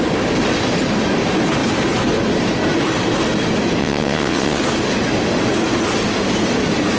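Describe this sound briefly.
Freight train tank cars rolling past at steady speed: a continuous, loud rumble of steel wheels on rail that does not let up.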